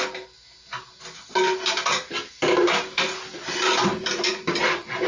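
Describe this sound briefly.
Old plastic toilet fill valve (ballcock) knocking and clattering against the porcelain tank as it is worked loose and lifted out.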